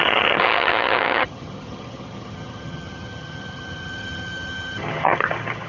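Aircraft radio static hiss over the cockpit intercom, cutting off abruptly after about a second and a half as the transmission ends. The line then goes quiet apart from a faint steady tone, and near the end a low hum comes in with the start of the next radio call.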